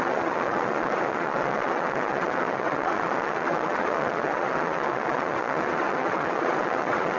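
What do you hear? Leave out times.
A steady, even rushing noise like heavy rain or running water, unbroken and unchanging throughout.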